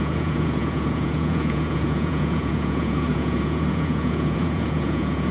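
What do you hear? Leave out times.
Rice combine harvester running steadily while cutting standing rice: a constant engine and threshing-machinery drone with a steady high whine.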